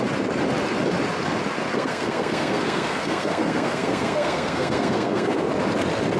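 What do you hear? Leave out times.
Wind noise on the microphone: a steady, fluttering rush.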